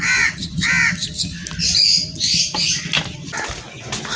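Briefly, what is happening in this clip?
Crows cawing over and over.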